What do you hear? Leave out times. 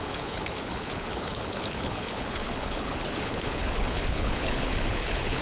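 Steady rain falling, an even hiss dotted with sharper drips.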